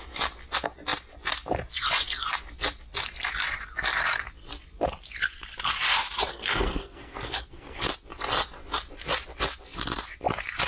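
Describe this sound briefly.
Close-up crunching of frost-covered ice being bitten and chewed, a dense, irregular run of sharp cracks and crackles with no real pauses. In between, frosty chunks of ice are crumbled apart by hand.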